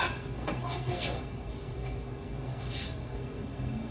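One sharp clack of crockery a moment in, then quieter clinks and knocks as chopsticks and a plate of steamed prawns are handled on a kitchen counter, over a steady low hum.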